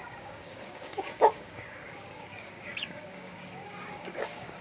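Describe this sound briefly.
Young aseel chickens softly clucking and giving short high peeps while pecking at grain.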